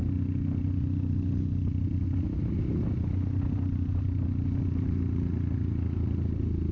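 Dirt bike engine running at a steady cruise, heard from on the bike, with a low steady hum and rumble. It cuts off abruptly near the end.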